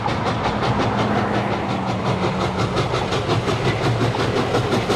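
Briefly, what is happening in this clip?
Steam train sound.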